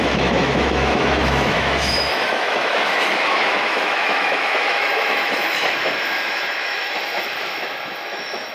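Two-car KiHa 47 diesel railcar running past close by and pulling away, with the noise of its wheels on the rails. Its low engine rumble drops away about two and a half seconds in, and the sound then fades steadily as the train recedes.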